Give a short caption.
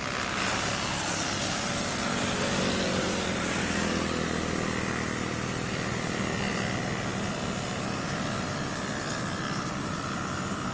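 Distant Boeing 737 jet engines running at taxi power, a continuous rumble and rushing noise.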